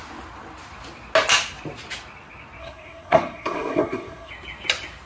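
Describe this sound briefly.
A few sharp knocks and clicks of things being handled and set down at a stopped lathe, with quiet between them.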